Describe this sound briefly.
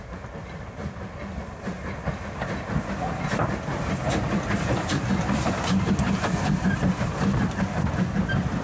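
Steam locomotive hauling a train of coaches past at low speed, the running and rail noise growing louder as it approaches.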